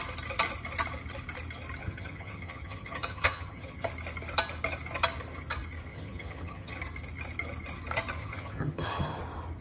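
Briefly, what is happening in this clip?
Wire whisk beating egg yolks in a stainless steel saucepan, the wires clicking irregularly against the metal sides.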